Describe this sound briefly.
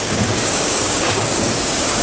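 Steady hiss of running machinery on a workshop floor, with a few light clicks.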